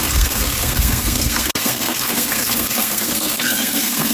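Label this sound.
running water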